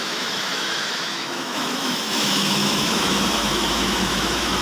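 Mercedes-Benz OH 1526 intercity bus's diesel engine pulling away and driving off. The engine note gets louder about two seconds in and then holds steady and low.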